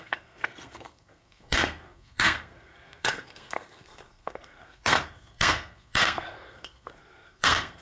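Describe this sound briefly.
Steel hand hammer striking red-hot fold-formed sheet steel on an anvil with sharp, ringing blows.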